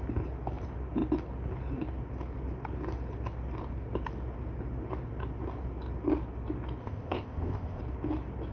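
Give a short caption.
Close-up chewing and crunching of dakgangjeong, Korean sweet-glazed crispy fried chicken, picked up on a clip-on microphone: irregular crisp crackles of the coating between chews, with a couple of louder crunches.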